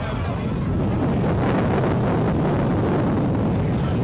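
Wind buffeting the microphone with a steady low rumble that swells about a second in, with faint crowd voices underneath.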